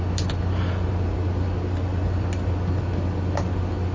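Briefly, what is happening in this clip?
Peterson Gem hook pick setting the pins of a vintage registered US mail padlock under tension: a handful of faint, scattered clicks.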